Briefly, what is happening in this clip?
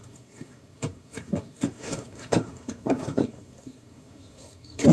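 Steel shovel scraping up broken concrete and dirt from a floor and tipping it into a metal wheelbarrow: an uneven string of scrapes and clattering knocks.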